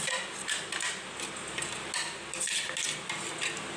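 Steel spoon scraping batter out of a stainless steel mixer-grinder jar into a steel bowl: a run of irregular sharp metal clinks, about nine, the loudest right at the start.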